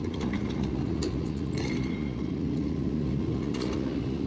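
Fishing reel being wound in, with scattered small clicks and ticks from its mechanism over a steady low hum.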